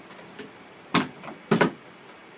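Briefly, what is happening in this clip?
The metal latches and hardware of a Gator road case being worked open: a string of sharp clicks and clacks.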